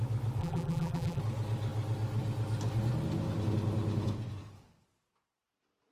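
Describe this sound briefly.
Built 350 (bored to 355) small-block Chevy V8 with headers idling high on a cold engine, with an even pulsing exhaust note.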